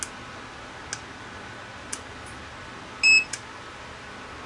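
Mustool U0 multimeter giving one short, high beep about three seconds in as it powers on, after a few faint clicks.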